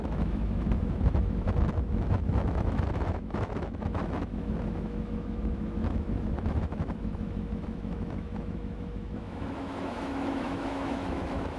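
Wind buffeting the microphone over a deep low rumble from a large car ferry pushing through sea ice. About ten seconds in this gives way to a steadier rushing hiss with a faint low hum.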